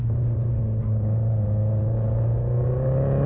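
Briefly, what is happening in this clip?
Performance car's engine and exhaust under hard acceleration.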